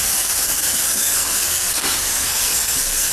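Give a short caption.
Steady hiss of room tone, with a few soft low thumps as the camera is carried through the rooms.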